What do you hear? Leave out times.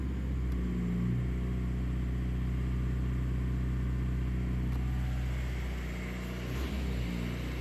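VW 1.9-litre PD turbodiesel four-cylinder (BEW), heard from inside the cab, running at raised revs around 2,600 rpm. The revs are held steady for stretches and rise and fall a few times. The engine has a freshly replaced camshaft and sounds pretty healthy.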